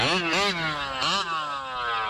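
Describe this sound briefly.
Two-stroke big-bore engine of a large-scale gas RC car revving up and down, its pitch rising and falling.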